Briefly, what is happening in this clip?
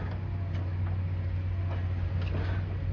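High-reach demolition excavator running with a steady low engine drone. Several sharp cracks and knocks come at irregular intervals as its crusher jaws break into the concrete and metal of the building's roof edge.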